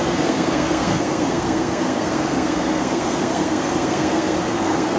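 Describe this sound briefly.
Steady running noise of a moving vehicle, with a low hum.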